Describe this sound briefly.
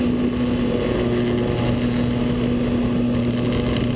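Model airplane's motor heard from on board in flight, running steadily with a hum of air rushing past.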